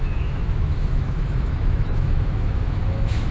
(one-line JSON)
{"title": "Sec., Minquan E. Rd., Zhongshan Dist. - soundwalk", "date": "2014-02-06 18:04:00", "description": "Walking in the underpass, Environmental sounds, Walking on the road, Motorcycle sound, Traffic Sound, Binaural recordings, Zoom H4n+ Soundman OKM II", "latitude": "25.06", "longitude": "121.53", "timezone": "GMT+1"}